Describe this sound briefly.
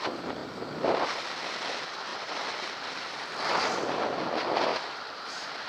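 Wind rushing over a head-mounted action camera's microphone on a moving bicycle: a steady roar of noise with several louder gusts.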